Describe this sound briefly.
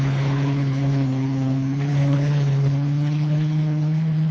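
Suzuki off-road 4x4's engine revving hard as it churns through deep mud, the pitch wavering as the wheels spin, growing louder as it nears.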